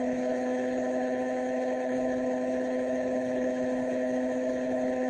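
Black+Decker countertop blender running loud and steady at one constant speed, blending a thin tomatillo salsa.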